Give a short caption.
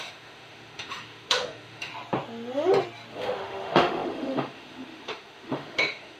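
Cutlery clinking and scraping against plates during a meal: about a dozen irregular sharp clicks and knocks.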